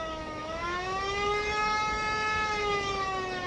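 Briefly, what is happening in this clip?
Siren wailing.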